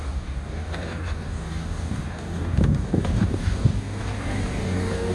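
Small car engine idling steadily, with gusts of wind buffeting the microphone about two and a half to three and a half seconds in.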